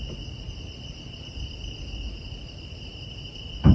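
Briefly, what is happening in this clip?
Steady high-pitched insect chorus droning on two pitches.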